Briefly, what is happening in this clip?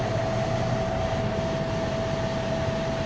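Cummins ISX straight-six diesel in a truck starting up for the first time after a turbocharger replacement.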